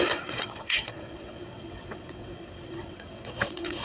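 A plastic mailing packet being peeled apart by hand at its sticky seal: a few faint crinkles and clicks in the first second, then near quiet, with soft rustling again near the end.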